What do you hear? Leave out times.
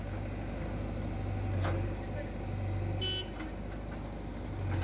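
JCB 3DX backhoe loader's diesel engine running steadily while its backhoe works a brick wall.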